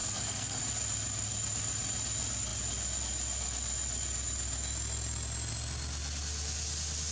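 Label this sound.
diesel locomotive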